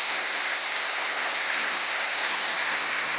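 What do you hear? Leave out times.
Waterfall pouring over rock close by: a loud, steady rush of falling water.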